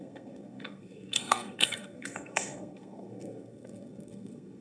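Eating sounds: a metal spoon clicking and scraping in a bowl about five times, between a second and a half and two and a half seconds in, with quiet chewing.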